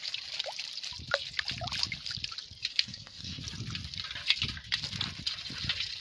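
Water dripping and sloshing off a bamboo fish trap lifted from shallow water and tipped over a metal pot, with many small clicks and splashes as the catch of small fish slides into the pot.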